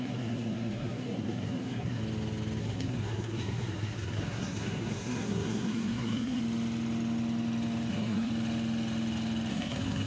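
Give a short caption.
Small engine of a portable rice thresher running steadily.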